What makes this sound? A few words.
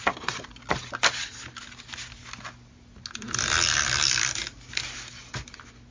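glue runner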